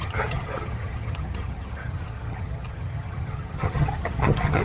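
A dog sniffing and breathing right at the microphone near the end, with one sharp thump about four and a half seconds in; before that, only quiet background.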